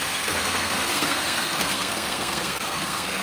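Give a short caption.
Lionel O gauge toy trains running on three-rail tinplate track.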